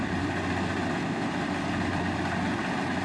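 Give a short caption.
Kubota DC-70 rice combine harvester's diesel engine running steadily as the machine harvests, a low hum over mechanical noise.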